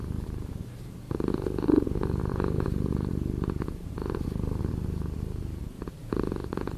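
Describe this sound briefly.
Domestic cat purring, slowed down.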